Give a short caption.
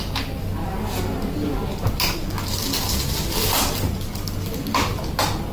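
Handling noise while unpacking a plastic megaphone: a string of sharp clicks and knocks of plastic parts against a table.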